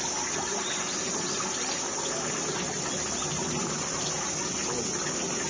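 Steady outdoor background hiss, even and unbroken, strongest high up, with no distinct sounds standing out from it.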